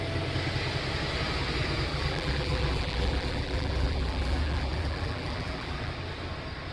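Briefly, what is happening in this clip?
Indian Railways diesel locomotive passing slowly at close range, its engine running with a steady low drone.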